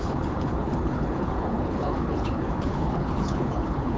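Steady low roar of a jet airliner cabin in flight, with a few faint small clicks from a plastic condiment sachet being handled.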